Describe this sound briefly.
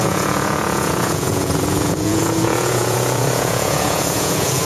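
Motorcycle engines running while riding along in a group, under heavy wind rush on the microphone; the engine pitch climbs gradually a couple of times as the bikes speed up.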